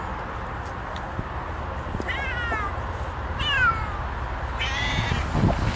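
Siamese cat meowing: four short calls spread out, most dropping in pitch, over a steady low rumble.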